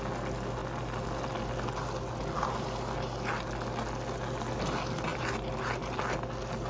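Chopped leeks and onions sizzling gently in butter in a stainless steel saucepan, stirred and pushed around with a spatula, with a few soft scrapes. A steady low hum runs underneath.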